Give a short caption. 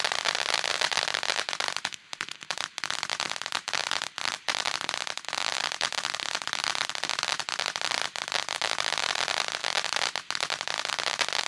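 Red Rhino Twilight Fright 500-gram firework fountain burning: a dense spraying hiss packed with rapid crackling pops.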